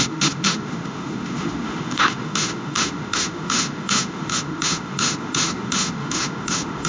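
Small wire brush scrubbing a tiny metal screw held in tweezers, in quick scratchy strokes about three a second. There is a short pause with one sharper click, and the scrubbing stops near the end.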